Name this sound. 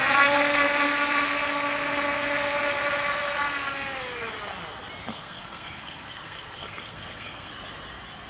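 model airplane motor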